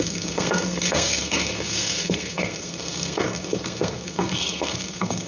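Wooden spatula stirring thick ground-onion paste in a stainless steel kadai, knocking and scraping against the pan about twice a second at an uneven pace, over a faint sizzle of the paste frying in oil.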